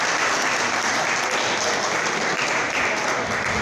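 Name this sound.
applause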